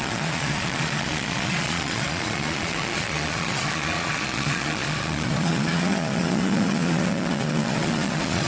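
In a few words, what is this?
vehicle engine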